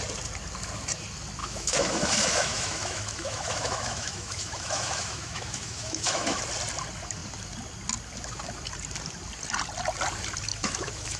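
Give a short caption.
Monkeys swimming and scrambling at a pool's edge, splashing the water.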